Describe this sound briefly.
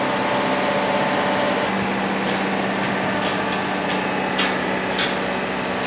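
Steady running of a mobile crane's engine while it holds a suspended crate.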